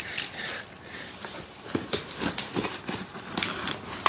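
Paper and cardboard rustling and crinkling as hands pull open a taped cardboard box and dig through its paper packing, with scattered small taps and clicks.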